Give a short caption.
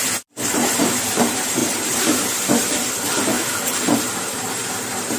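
Tomato puree and green masala paste sizzling in a steel pan while a steel spoon stirs and scrapes it, with light irregular clinks of metal on metal.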